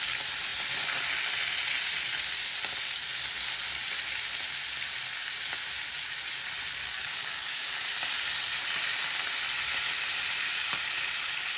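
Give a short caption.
Marinated chicken legs sizzling as they fry in hot oil in an aluminium pan.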